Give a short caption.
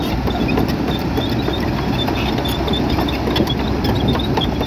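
Bulldozer at work: a continuous diesel rumble with an irregular clatter of tracks and rock, and a faint high squeak on and off.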